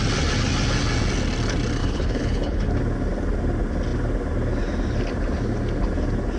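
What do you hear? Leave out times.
Tow vehicle's engine idling steadily with a low rumble.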